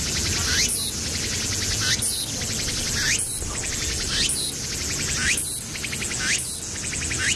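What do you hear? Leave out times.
Cicadas singing.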